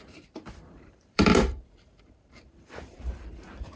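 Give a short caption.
Hand disassembly of an IKEA Fado lamp: sharp clicks, knocks and scrapes as its glass globe shade and plastic bulb holder are handled and a screwdriver is worked on the holder.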